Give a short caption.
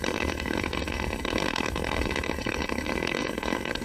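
Passenger train running along the track, heard from inside the carriage: a steady rumble of wheels on rails with continual clicking and rattling.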